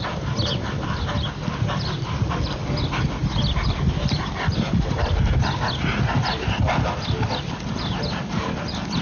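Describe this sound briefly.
Horse being ridden around a sand arena, its hoofbeats faint and distant. Repeated short high chirps run throughout over a low rumble.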